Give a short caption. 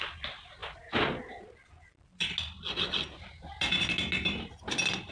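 A flat strip tool scraping rust off a corroded metal pulley in short, irregular strokes.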